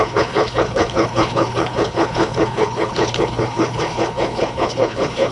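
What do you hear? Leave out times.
Battery-powered toy train running on its plastic track: a fast, even chugging rhythm over a steady motor hum.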